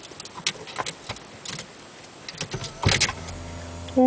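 Small clicks and rattles of a car key being fiddled with in a Lexus ignition, with a cluster of louder clicks about three seconds in, after which a low steady hum starts.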